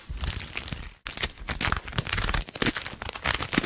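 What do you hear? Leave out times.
Crinkly material rustled and crumpled close to the microphone.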